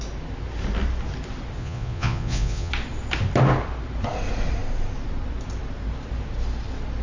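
Scattered small clicks and light handling noises, with one sharper knock about three and a half seconds in.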